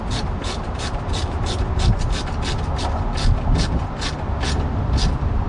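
Rubbing and scraping of hands and a screwdriver working in a boat's bilge as the bilge pump's float switch is screwed back into place. A steady high ticking, about four a second, runs under it.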